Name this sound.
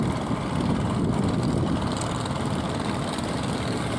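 boat engine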